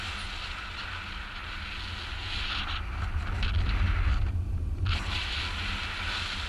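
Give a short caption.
Wind buffeting the microphone of a paraglider pilot's GoPro in flight: a steady low rumble with a rushing hiss, broken by a few sharp knocks.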